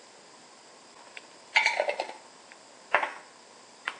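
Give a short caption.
Garlic powder shaker being handled and shaken over a dish.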